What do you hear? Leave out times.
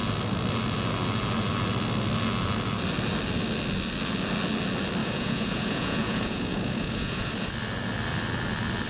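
Steady, loud metalworking noise from work on a steel firewood holder frame.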